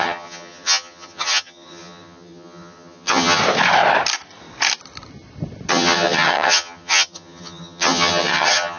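Stevens 320 12-gauge pump-action shotgun fired four times, two to three seconds apart, each shot echoing for about a second. Between shots the pump is racked, two short clacks each time.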